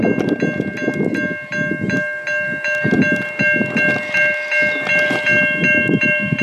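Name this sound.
crossing bell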